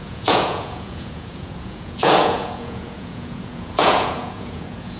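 Nunchaku end smacking into a handheld kick-paddle target in overhead downward strikes: three sharp smacks about a second and three-quarters apart, each fading within half a second.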